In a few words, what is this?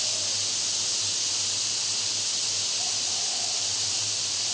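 hiss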